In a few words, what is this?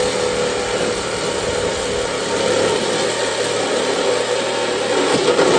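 reciprocating saw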